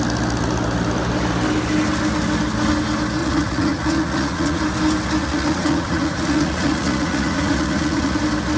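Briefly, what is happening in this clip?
Ford 961 tractor engine running steadily under load while driving a Land Pride rotary mower through tall grass.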